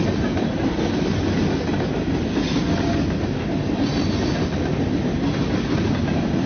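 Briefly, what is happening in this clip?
A freight train's tank cars and covered hoppers rolling past close by at steady speed. Their steel wheels keep up a loud, unbroken rumble on the rails, with repeated clicks and clatter as the wheels run over the track.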